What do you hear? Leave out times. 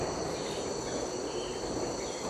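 Tropical forest insects, cicadas and crickets, droning in a steady high chorus of several held whines over a low, even background noise.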